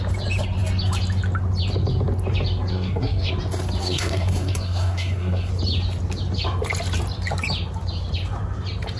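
Birds chirping: many short, high peeps scattered throughout, over a steady low hum.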